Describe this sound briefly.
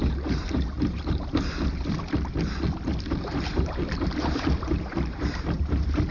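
Water sloshing against a fishing kayak's hull, with wind buffeting the microphone.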